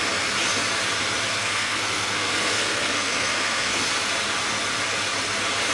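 Steady rushing hiss with a low hum from the vacuum cleaner (Hoover) that drives the wooden model beam engine, running on without change while the engine turns over.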